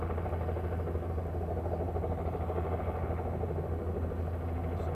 West Kingsdown, UK - World Superbikes 2002 ... Qual ...
World Superbikes 2002 ... Qual ... one point stereo mic to minidisk ...
27 July 2002, 11:00